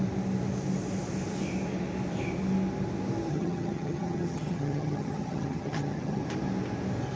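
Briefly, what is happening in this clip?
Electric suburban train at a station platform giving a steady, loud hum.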